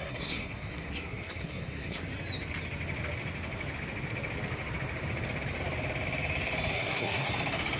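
Motor vehicle engine running steadily amid street traffic noise, growing louder toward the end.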